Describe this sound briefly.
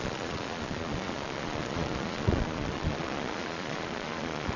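Ocean surf.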